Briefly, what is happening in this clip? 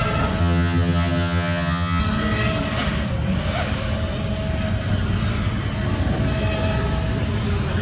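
Small quadcopter drone's propellers and motors humming, a steady whine of several tones that shifts a little in pitch as it flies.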